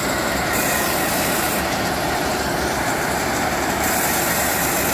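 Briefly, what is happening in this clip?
Tracked rice combine harvester running steadily as it drives on its crawler tracks, its engine and machinery giving a loud continuous mechanical noise.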